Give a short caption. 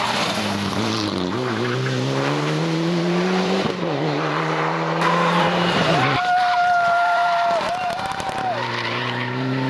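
Turbocharged four-cylinder rally cars driven hard on a stage, one after another: engines revving up and falling back through quick gear changes.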